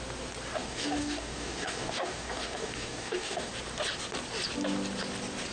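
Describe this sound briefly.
Two-day-old dachshund puppies nursing at their mother, faint. Scattered small squeaks and grunts run through it, with many tiny clicking suckling noises.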